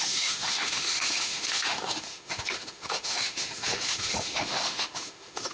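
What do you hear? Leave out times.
Paper pages of a large scrapbook being turned and handled: irregular rustling with sharp crackles and flaps.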